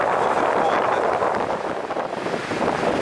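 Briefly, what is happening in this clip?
Small waves washing up and foaming onto a sandy shore, with wind buffeting the microphone.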